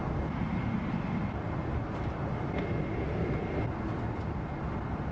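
Steady airliner cabin noise in flight: an even low rumble of engines and rushing air, with a faint thin high tone held over it.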